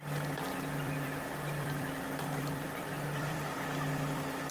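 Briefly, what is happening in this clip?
Chicken-and-tofu sauce simmering in a pot and being stirred with a silicone spatula, with a few clicks of the spatula against the pot.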